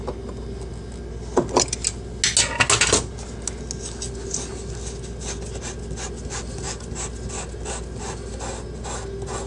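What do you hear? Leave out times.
Threaded chrome cap of a Delta single-handle ball faucet being unscrewed by hand.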